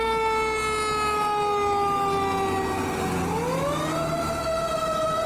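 Fire truck siren wailing: one long tone that slowly falls in pitch for about three and a half seconds, then rises again and holds.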